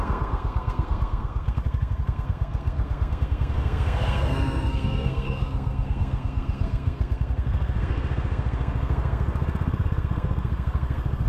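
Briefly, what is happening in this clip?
Honda H'ness CB350's single-cylinder engine running steadily while riding, a continuous low pulsing drone.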